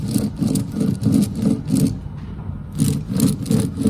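Worn tapered roller bearing from a lathe spindle being turned back and forth by hand, its rollers giving a gritty grinding rumble on each stroke, about three strokes a second with a short break near the middle. The noise comes from rollers scored by running without oil, which the rebuilder thinks was contributing badly to the spindle's condition.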